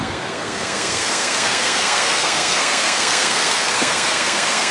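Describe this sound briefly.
Steady rushing hiss of a flooded river in spate, brown floodwater running over rapids.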